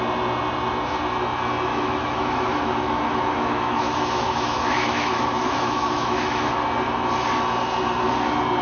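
Steady hum of a running electric motor, holding one fixed pitch, with a few faint rustles and scrapes about four, five and seven seconds in.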